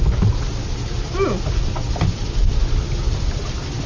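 Steady low rumble of wind buffeting the microphone on an open boat deck, with a short falling vocal sound, like a murmured "mm", about a second in.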